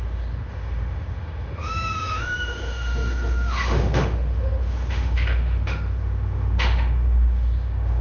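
Metal parts being handled and shifted: a drawn-out squeak lasting about two seconds, starting about one and a half seconds in, and a few knocks and clunks, over a steady low hum.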